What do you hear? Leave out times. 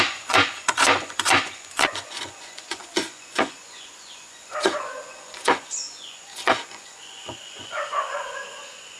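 Large knife chopping onion on a wooden cutting board.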